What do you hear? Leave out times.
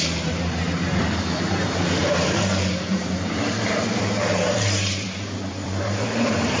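Several racing trucks' diesel engines driving past in a pack, their engine notes stepping up and down as they accelerate and shift, overlapping from truck to truck.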